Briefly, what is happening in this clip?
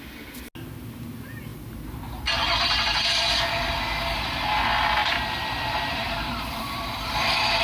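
Car driving sound as a police car travels, a steady rushing noise in two stretches.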